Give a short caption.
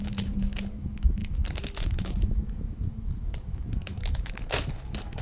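Plastic packaging being handled while a Lego set is unboxed: irregular crinkling and crackling with scattered sharp clicks.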